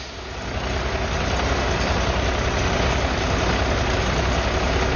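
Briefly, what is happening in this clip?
Tandem-axle dump truck's diesel engine running steadily while the raised dump body is lowered on its hoist.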